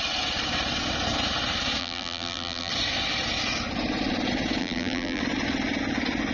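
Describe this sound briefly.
Engine running steadily, its pitch and loudness changing abruptly several times.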